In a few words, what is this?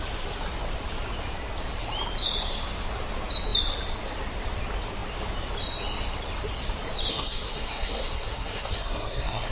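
bird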